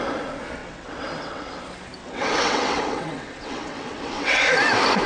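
A man's breath, two breathy snorts or exhales, the second louder, near the end.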